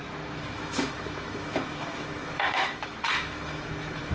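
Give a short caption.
A series of separate clinks and knocks from bowls and a steel tray being handled.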